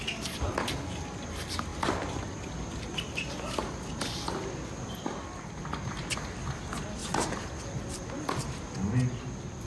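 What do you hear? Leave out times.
Tennis rally on an outdoor hard court.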